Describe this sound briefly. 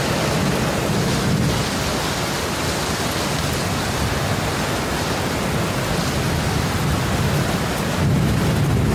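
Steady rain with low rolls of thunder.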